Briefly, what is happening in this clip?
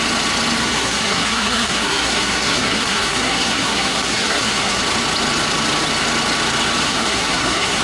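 Steady vehicle hum with a faint, even whine and no bell strokes.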